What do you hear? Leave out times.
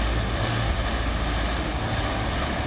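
Fireworks finale barrage: many shells and crackling effects bursting at once, merging into a continuous loud rumble and crackle with no gaps.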